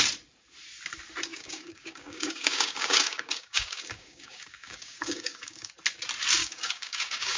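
Clear plastic protective film on a diamond painting canvas crinkling in irregular rustles as it is peeled back and smoothed flat by hand to take out its wrinkles.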